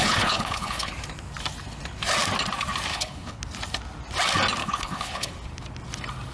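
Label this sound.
pull starter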